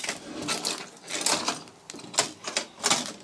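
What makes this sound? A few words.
power drill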